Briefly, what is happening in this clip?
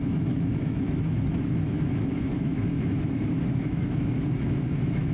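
Cabin noise inside a Boeing 767-300 taxiing: a steady low rumble from the jet engines at idle and the rolling of the airliner.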